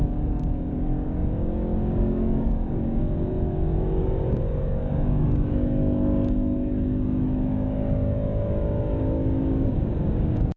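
A muscle-car V8 engine pulling hard at high speed in an upper gear, its note rising steadily, with a gear change about six and a half seconds in. The sound cuts off abruptly shortly before the end.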